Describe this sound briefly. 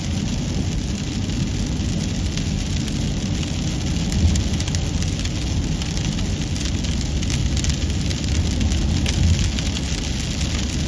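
Steady low rumble of tyres and engine as a car drives along the highway.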